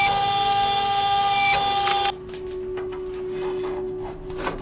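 Forging press running as it squeezes a hot steel billet: a steady motor whine with a short rising sweep and click about every second and a half, as the press works. The whine cuts off suddenly about two seconds in, leaving a quieter low hum and faint clicks.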